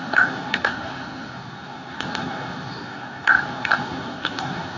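Computer mouse buttons clicking, about nine sharp clicks at irregular intervals, several in quick pairs like double-clicks.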